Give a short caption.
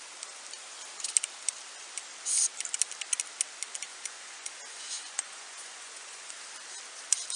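Shallow river running over a stony bed: a steady rushing hiss. Several bursts of close crackling and clicking come over it in the first two-thirds.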